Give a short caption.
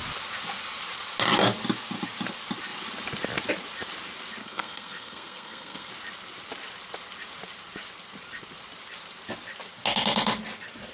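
Sautéed vegetables sizzling in olive oil in a frying pan, the sizzle slowly dying away.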